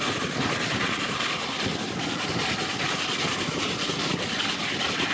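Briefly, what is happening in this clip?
Steady rumble and clatter of a steam-hauled train's carriage wheels on the rails, heard from an open carriage window, with the steam locomotive working up the gradient ahead.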